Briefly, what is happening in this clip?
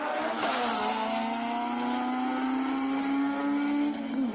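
Street-race car engines revving in short blips.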